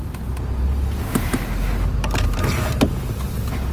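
The BMW 730d's integrated telephone keypad extending from its slot in the centre console, with a faint small-motor whir and a few light clicks.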